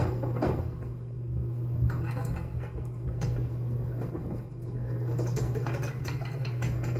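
Light metallic clinks and knocks of a steel desk-frame piece and its bolts being handled and fitted by hand, over a steady low hum. The sound cuts off shortly before the end.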